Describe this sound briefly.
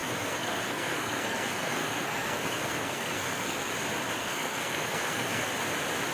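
Heavy rain pouring down in strong wind: a loud, even, unbroken hiss of rain on trees and flooded ground.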